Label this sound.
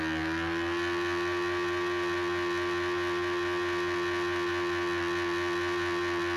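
motorcycle engine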